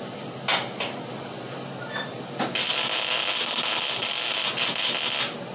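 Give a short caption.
A MIG welding arc crackling as steel is welded, in two runs.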